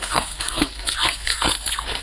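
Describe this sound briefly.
Soft shaved ice coated in green powder being bitten and chewed close to the microphone: a dense, continuous run of small crunches and crackles.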